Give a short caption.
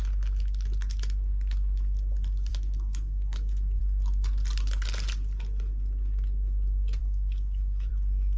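Plastic bag crinkling and food being chewed: scattered short crackles and clicks over a steady low hum.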